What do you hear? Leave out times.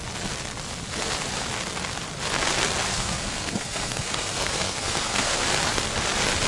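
Rain mixed with snow pelting the fabric of an ice-fishing tent, heard from inside.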